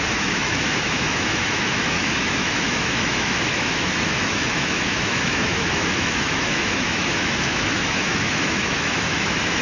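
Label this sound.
labeling machine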